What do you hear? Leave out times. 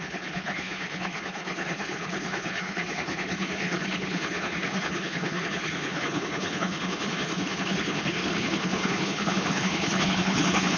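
DR class 44 three-cylinder 2-10-0 steam locomotive working a heavy freight train: a pulsing exhaust beat under loud hissing from its open cylinder drain cocks, growing steadily louder as it approaches and passes close by.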